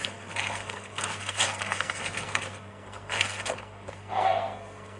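Hands rustling and crinkling a wrapping while rolling sushi, in a few short bursts, with a brief soft tone about four seconds in.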